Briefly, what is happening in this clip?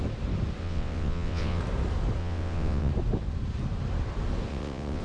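Strong wind buffeting the microphone over the wash of surf on a rocky shore.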